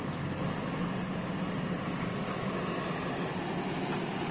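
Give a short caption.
JCB 3DX backhoe loader's diesel engine running loudly and steadily while its backhoe arm digs into earth.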